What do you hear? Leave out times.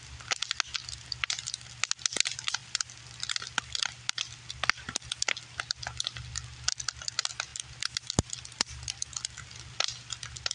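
Wood bonfire of scrap lumber burning, crackling and popping rapidly and irregularly over a steady hiss.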